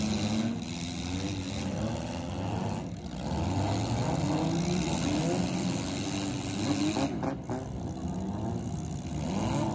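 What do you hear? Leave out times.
Several demolition-derby cars' engines revving hard at once, many rising and falling engine notes overlapping, with a few sharp knocks of the cars ramming each other.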